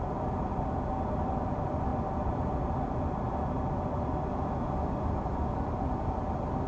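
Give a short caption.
Steady flight-deck noise inside an Embraer 175 in descent toward landing: an even rush of air with a constant hum running under it.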